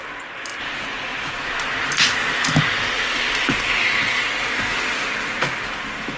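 Chrome snare-drum lugs clinking as they are handled and wiped dry with a towel: a handful of sharp metal clinks, the loudest about two seconds in, over the steady rub of the cloth.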